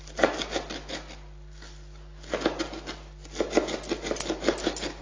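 Mezzaluna chopping a bunch of fresh coriander leaves: a short run of quick chops of the blade on the board about half a second in, then a longer, faster run of rapid chops.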